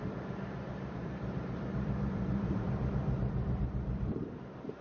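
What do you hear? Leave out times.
Low, steady rumble of distant engines mixed with wind on the microphone.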